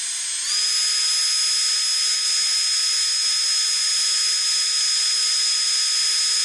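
Ingco S12 (CIRLI1201) 12-volt cordless impact driver spinning freely with no load, a steady high motor whine with no hammering. About half a second in, the whine steps up in pitch and loudness as the driver goes to full speed, about 2,150 rpm.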